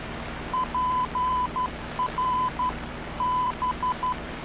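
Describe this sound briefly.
Morse code identifier of the Paso Robles VOR (omni range) heard through an aircraft navigation receiver.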